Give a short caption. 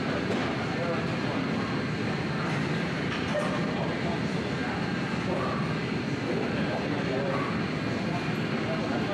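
Busy gym ambience.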